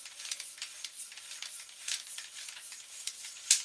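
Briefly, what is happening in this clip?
Sewer inspection camera and its push cable being fed quickly down the line: a dense, irregular clatter of clicks and scrapes.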